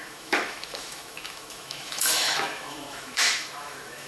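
Handling noises from a slim cosmetic brow pencil: a faint click about half a second in, then two sharper clicks about a second apart, each dying away quickly.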